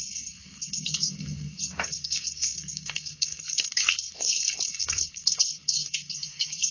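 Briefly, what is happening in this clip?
Lotus-flower pakoras deep-frying in hot oil in an iron kadhai.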